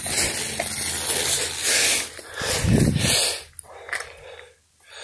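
A man breathing close to the microphone: a faint hiss, one louder breath about three seconds in, then two fainter breaths.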